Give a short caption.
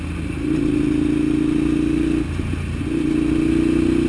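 Ducati Monster 795's air-cooled L-twin engine running under way. Its pitch climbs several times and drops sharply each time, as the throttle is opened and closed or a gear is changed.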